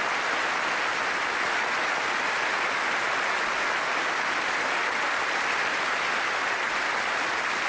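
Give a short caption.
Large theatre audience applauding steadily, a dense, unbroken ovation of many hands clapping at once.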